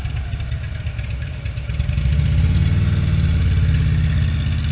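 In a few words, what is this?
motorcycle engine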